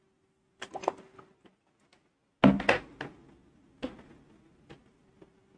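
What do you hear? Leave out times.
Someone drinking from and handling a plastic water bottle close to a clip-on microphone: scattered clicks and knocks.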